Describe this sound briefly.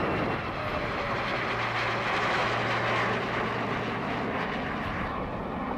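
Steady jet engine noise from a formation of an F-22 Raptor, an F-35 and a P-51 Mustang flying past.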